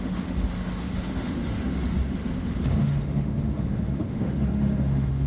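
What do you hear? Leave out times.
Cabin noise inside a Boeing 737-900: a steady low rumble of the engines and airframe.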